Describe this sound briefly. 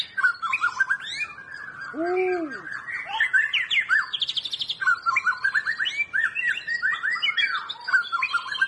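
White-rumped shama singing without pause.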